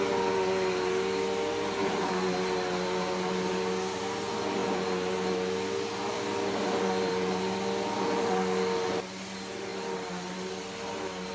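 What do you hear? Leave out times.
Bissell PowerForce Helix Turbo upright vacuum cleaner running steadily as it is pushed over a fabric sheet, a motor hum with airflow noise.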